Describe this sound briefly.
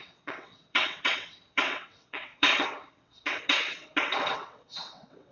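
Chalk writing on a chalkboard.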